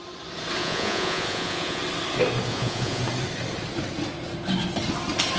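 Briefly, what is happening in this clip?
MBM Aerocut G2 programmable paper finisher running as sheets feed through: a steady mechanical whir with a low hum and several sharp clicks.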